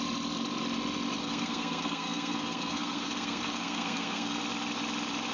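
Small 49cc two-stroke engine of a kids' pocket dirt bike running steadily near idle as the bike creeps off at low throttle.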